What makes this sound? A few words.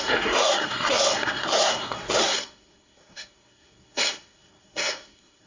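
cat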